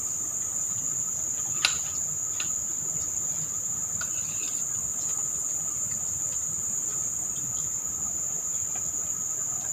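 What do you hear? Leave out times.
Steady high-pitched drone of forest insects chirring without a break.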